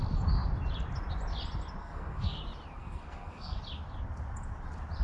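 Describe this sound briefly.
Small birds chirping in quick repeated short calls, over a steady low rumble that is the loudest part of the sound.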